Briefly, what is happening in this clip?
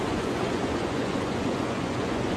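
Muddy floodwater and debris flow rushing steadily, a continuous deep, even rushing noise.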